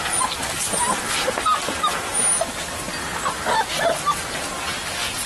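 Bearded Collie puppies giving a scatter of short, high whimpers and squeaks as they play, bunched around one and a half and three and a half seconds in.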